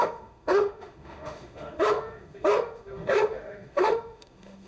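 Newfoundland dog barking six times at a remote-control toy car: two barks, a pause of about a second, then four more at an even pace.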